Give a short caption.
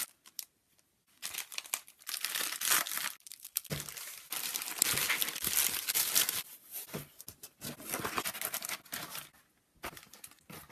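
Grey plastic mailer bags being torn open and crumpled by hand: irregular crinkling and ripping of thin plastic, in spells broken by short pauses.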